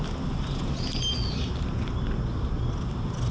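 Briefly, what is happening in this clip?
Tortoiseshell cat purring, a steady low rumble, in response to being stroked and patted on the lower back.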